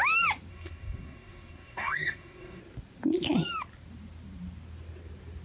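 Young kittens mewing: about four short, high calls, the loudest about half a second in and about three and a half seconds in.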